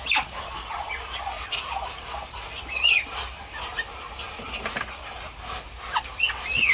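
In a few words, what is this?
animal calls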